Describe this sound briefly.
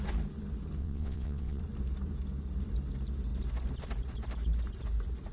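Heavy wind noise on the microphone and the rumble of a pet stroller's wheels rolling over a rough path.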